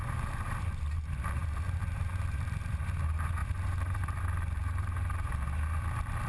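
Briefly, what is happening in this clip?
Ranger side-by-side UTV engine running under way on a dirt trail.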